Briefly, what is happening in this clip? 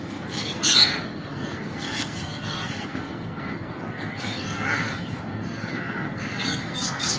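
Many birds chirping and calling together over a low steady hum.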